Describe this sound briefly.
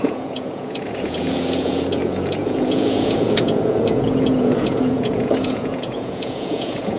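Car engine and road noise heard inside the cabin, the engine note rising as the car pulls ahead.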